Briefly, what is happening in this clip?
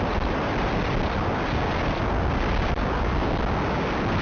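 Loud, steady wind rushing over the microphone of a rocket's onboard camera as the rocket comes down after its flight.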